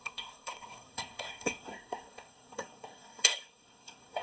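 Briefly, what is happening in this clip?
Small metallic clicks, taps and rattles from hands working on a carburetor air cleaner in an engine bay, as the metal air-cleaner lid is taken off.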